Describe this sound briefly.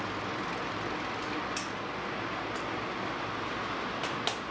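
Steady hiss of heavy rain and hail, with several sharp ticks of hailstones striking a hard surface close by.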